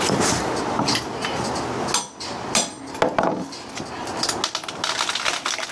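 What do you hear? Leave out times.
Hammer striking a steel pry bar wedged in the crack of a dry oak slab: irregular sharp metallic clinks and knocks, with the wood cracking as the slab splits apart.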